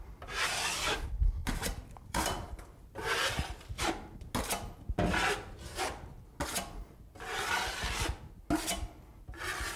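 Joint knife spreading and scraping joint compound across drywall in repeated rough strokes, about one a second, while a second coat is put on over a patched hole. A few sharp clicks fall between the strokes.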